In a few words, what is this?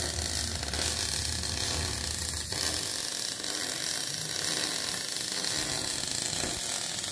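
MIG welder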